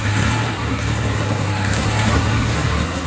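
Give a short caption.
Tractor's diesel engine running steadily.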